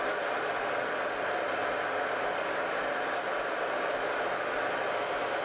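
1900-watt hair dryer running steadily at maximum power on its hottest setting, drawing about 1,520 W.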